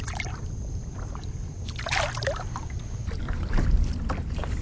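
Water splashing and sloshing at a kayak's side as a small snook is let go, with a few short splashes about two seconds in. Under it runs a steady low wind rumble on the microphone, which gets louder near the end.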